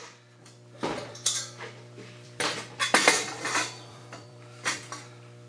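Welded steel tube frame clanking against a steel welding table as it is handled and lifted: a series of separate sharp metal knocks and clinks with a short ring, over a steady low hum.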